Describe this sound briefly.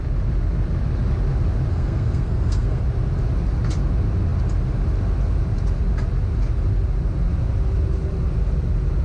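Steady low rumble inside the cabin of an Airbus A319 rolling on the ground after landing.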